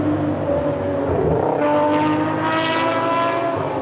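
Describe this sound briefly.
BMW 3.0 CSL Group 2 race cars' 3.2-litre straight-six engines at racing speed: the note rises through the gears and falls as the cars pass and brake, several times over.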